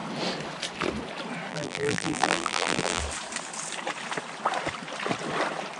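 Shallow brook water sloshing and splashing irregularly as a dog and a person wade through it.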